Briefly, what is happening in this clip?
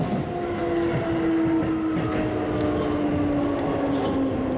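Keisei 3700-series electric train heard from inside the car, running on the rails as it slows into a station.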